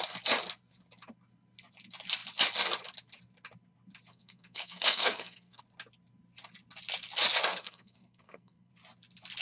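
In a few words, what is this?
card pack wrapper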